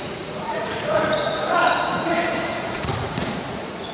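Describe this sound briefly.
Indoor basketball game: a ball bouncing on the hardwood court, many short high-pitched sneaker squeaks, and players' voices calling out, all echoing in a large gym.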